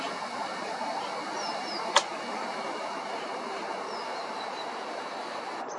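Steady outdoor background noise with a few faint, short bird chirps. A single sharp click a little over one and a half seconds in, and a smaller click near the end.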